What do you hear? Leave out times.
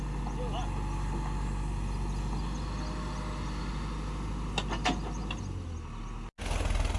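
JCB backhoe loader's diesel engine running steadily while the backhoe works a sand pile.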